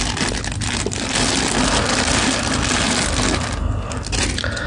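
Clear plastic bag crinkling and rustling as hands pull a resin figure piece out of it, dying down near the end.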